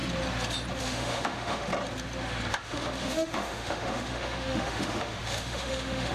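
Scania R580 V8 timber truck running steadily with a low hum while its Epsilon Palfinger E110L crane works, a steady hydraulic tone over it. A few knocks and creaks of logs being handled in the crane.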